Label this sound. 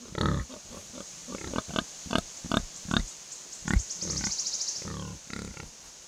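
wild boar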